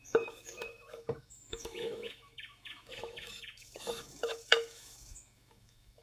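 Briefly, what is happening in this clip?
A knife scraping chopped dill and green onion off a wooden cutting board into a glass bowl.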